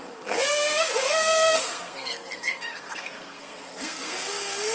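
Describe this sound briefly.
Gas chainsaw carving a small wooden stump, its engine revving up and easing off again and again as the throttle is worked during the cuts.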